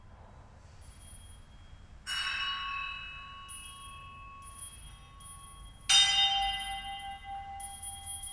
Site-specific performance in the tunnels below this square, made at the end of the 'Urban Sound Ecology' workshop organized by the Muzeum Sztuki of Lodz Poland
Łódź, Poland, 10 April 2012